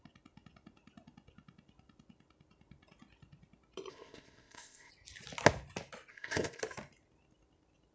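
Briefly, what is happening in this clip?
Tarot cards handled by hand.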